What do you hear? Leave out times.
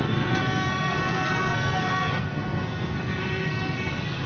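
A dense mass of motorbikes running through a street with many horns honking continuously over the rumble of engines.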